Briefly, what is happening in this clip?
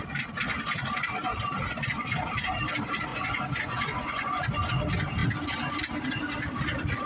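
Rumely OilPull tractor engines running, a steady, rapid run of exhaust beats, with wind buffeting the microphone.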